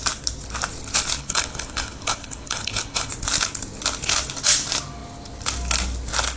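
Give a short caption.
GAN 356i magnetic smart speedcube being turned through a scramble: quick, irregular flurries of plastic clicks and clacks as its layers turn.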